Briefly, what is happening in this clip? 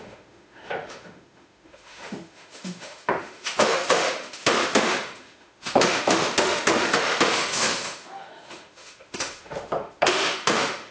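Hammer tapping on the rim of an 8-inch sheet-metal stove pipe, driving it into the chimney opening. It comes in runs of rapid strikes with short pauses between them.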